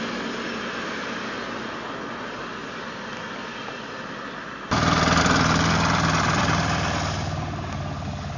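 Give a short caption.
Steady engine and travel noise of a moving vehicle, in three stretches joined by abrupt cuts.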